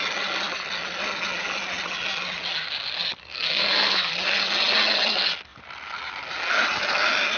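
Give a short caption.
Plastic toy truck pulled on a string over dry ground.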